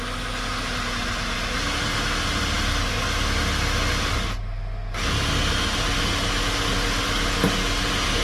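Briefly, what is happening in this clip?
Power drill boring a hole through the metal top of a fuse board for a cable gland.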